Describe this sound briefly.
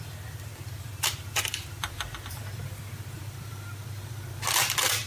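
A steady low hum from a kitchen appliance, with light clicks and taps of food being handled on a tray.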